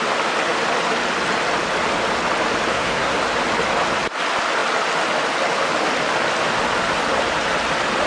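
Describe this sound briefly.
A small woodland brook running over rocks and small cascades: a steady rush of water that changes in tone at several cuts.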